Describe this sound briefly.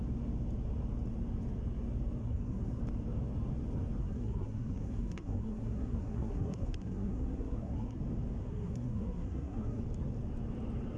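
Steady low rumble of a road vehicle driving along at speed, heard from inside the cabin through the window glass.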